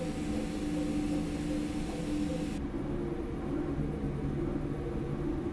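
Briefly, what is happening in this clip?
Kingroon KLP1 CoreXY 3D printer running a print: stepper motors whine in wavering, shifting tones as the print head moves, over a steady fan hiss. The sound changes abruptly a few times.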